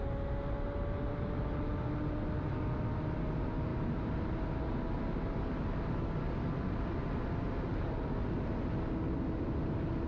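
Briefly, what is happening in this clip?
Motorcycle engine running under load with heavy wind rush.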